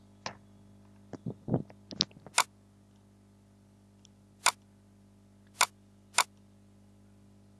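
Computer mouse and keyboard clicks: a scatter of sharp single clicks, several close together in the first three seconds, then three more spaced about a second apart.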